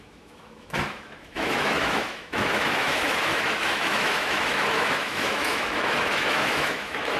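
Rustling and scraping of a fabric storage bag being dragged off the bundled branches of an artificial Christmas tree: a brief rustle about half a second in, then steady, loud rustling from about two and a half seconds in until near the end.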